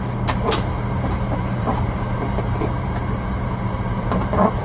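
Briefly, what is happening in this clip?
A handful of small, scattered plastic clicks and taps as accessory pieces are handled and pushed into place on a plastic toy car, over a steady low hum.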